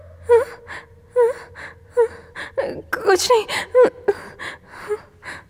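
A frightened woman gasping and whimpering in quick, panicky breaths, with a louder run of whimpering cries about halfway through.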